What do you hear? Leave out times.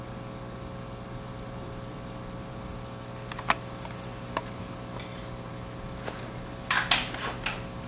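Steady low room hum with a few light clicks.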